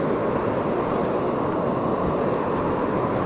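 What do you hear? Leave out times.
Steady rushing noise of wind and ocean surf, holding level and unbroken throughout.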